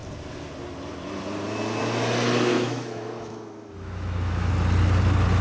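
A pickup truck drives up a gravel road toward the listener and passes, its engine and tyre noise swelling and then fading. About four seconds in, a crawler bulldozer's diesel engine takes over, running steadily with a deep, louder hum.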